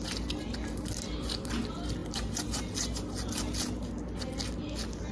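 Blue jelly slime mixed with small plastic beads being squeezed and stretched by hand, giving a rapid, irregular run of crackling clicks and squishes, busiest in the middle.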